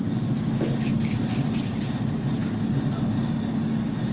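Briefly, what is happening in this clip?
Steady low mechanical hum at an even level.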